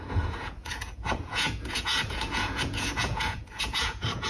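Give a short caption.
Hand scraper scraping sticky Stopaq visco-elastic coating off a steel pipe, a run of short, irregular scraping strokes, as the coating is cleared to expose the surface for inspection.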